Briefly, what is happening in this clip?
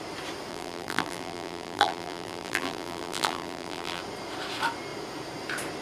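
A wooden stick slowly stirring nutrient solution in a plastic 5-gallon bucket.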